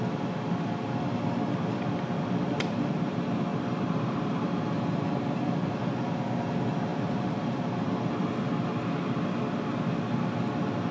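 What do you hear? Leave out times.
Steady electric motor hum from the lathe workshop, even and unchanging.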